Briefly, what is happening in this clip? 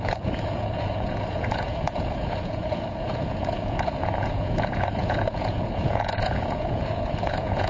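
Steady rolling noise of a bicycle ridden along a dirt road, heard from a camera on the moving rider: tyres rumbling on the packed dirt and gravel with the bike rattling.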